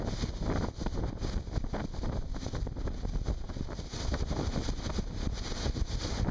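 Wind buffeting the microphone on a boat underway across choppy water, over a steady low rumble with irregular gusty thumps.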